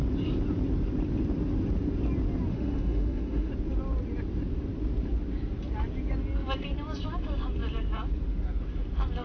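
Steady low rumble of an airliner heard from inside the passenger cabin after landing. Voices join in from about five and a half seconds in.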